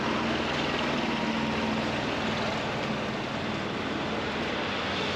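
Steady road traffic noise: the engines and tyres of vehicles passing on a road.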